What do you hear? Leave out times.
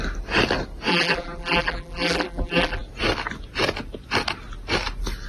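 Mouthful of fine beach sand being chewed.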